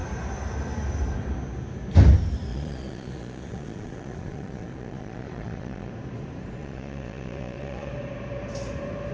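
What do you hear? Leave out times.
Inside a Yokohama Municipal Subway 3000R car: a few short chime tones.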